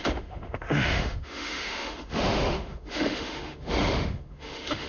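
A man breathing heavily close to the microphone, several loud breaths in and out in quick succession.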